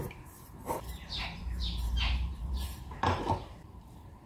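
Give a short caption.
Kitchen handling sounds: a small nonstick pan knocked down on a hard countertop, a few sharp knocks in all.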